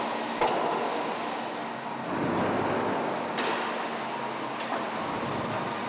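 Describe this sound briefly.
Handling machinery of a concrete block plant at work.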